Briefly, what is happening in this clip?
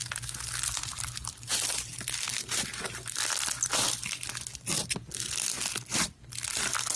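Crunchy slime squeezed and kneaded by hand: a dense run of crackling, popping crunches.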